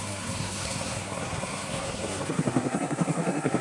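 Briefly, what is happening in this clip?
Military helicopters' rotors and turbine engines running, a steady, dense noise whose character shifts several times as one shot gives way to another.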